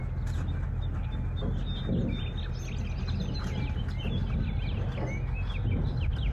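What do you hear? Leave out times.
Wild birds chirping and calling.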